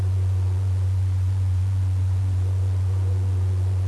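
A steady low drone tone, held unchanged with faint higher overtones above it.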